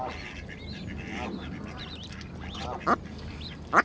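Mallard ducklings peeping in many small, high chirps, with a few lower calls mixed in. Canada geese give two loud, short honks in the second half.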